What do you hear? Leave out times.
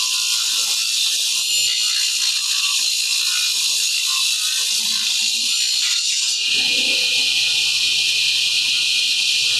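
1970s Craftsman contractor table saw, model 113.226680, running with a ripping blade while a long board is fed through it in a rip cut: a steady hiss over a faint low motor hum. The owner calls the saw underpowered.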